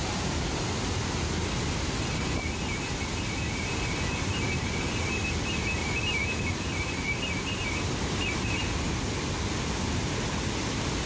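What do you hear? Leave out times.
Flood water rushing through the open spillway gates of the Musi Project dam and churning in the river below: a loud, steady, even rush of water.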